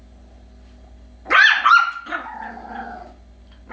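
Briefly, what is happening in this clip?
Yorkshire terrier puppy barking in separate barks.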